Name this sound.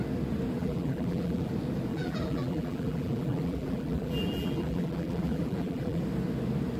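parakeet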